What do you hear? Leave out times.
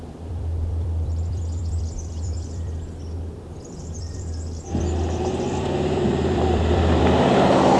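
Mercedes-Benz G500's V8 engine running at a low hum.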